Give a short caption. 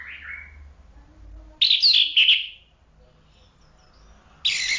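An orange-headed thrush singing: a run of loud, varied phrases broken by short pauses. Some phrases are high and quick, others lower and sweeping.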